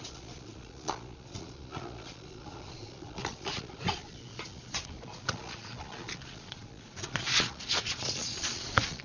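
Puppy chewing and tearing at a cardboard box: scattered crinkly rips, scrapes and taps of cardboard, busier near the end, over a steady low hum.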